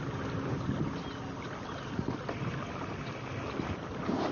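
Steady outdoor background hiss, with a couple of faint clicks about two seconds in.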